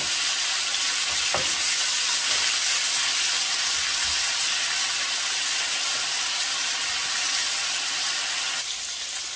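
Boneless chicken strips sizzling in hot oil in a non-stick wok while being stirred with a wooden spatula. The sizzle is steady, with a faint knock about one and a half seconds in, and turns quieter about eight and a half seconds in.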